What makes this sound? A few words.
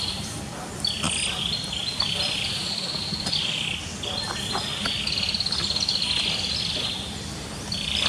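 wildlife chirping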